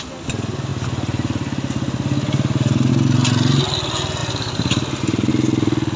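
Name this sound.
motorcycle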